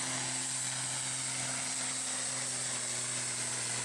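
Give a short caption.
John Deere 4440's turbocharged six-cylinder diesel running hard under load, pulling a tractor-pull sled.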